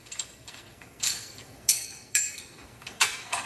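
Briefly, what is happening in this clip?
Socket ratchet wrench clicking in quick runs as the cart's wheel bolts are worked loose.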